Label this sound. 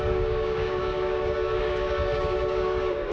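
train whistle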